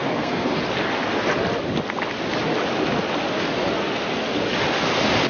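Small sea waves breaking and washing up on a sandy beach, with wind on the microphone; one wave breaks louder about four and a half seconds in.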